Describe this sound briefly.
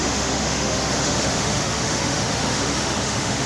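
A large container ship passing close by: the steady low hum of its engine under the rushing of water from its bow wave breaking along the hull.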